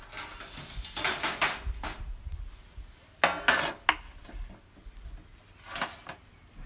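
Food-prep clatter: a knife slicing boiled potatoes on a wooden cutting board while potatoes and a metal tray are handled. A few short clatters come about one to two, three and a half, and six seconds in, the loudest at three and a half seconds.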